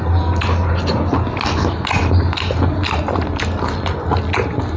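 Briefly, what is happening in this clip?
A person chewing and crunching food close to a clip-on microphone, heard as a run of irregular crisp clicks and wet mouth sounds.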